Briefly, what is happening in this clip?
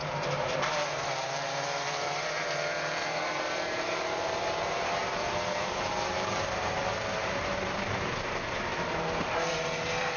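Spec Miata race car's four-cylinder engine heard from inside the cockpit at racing speed.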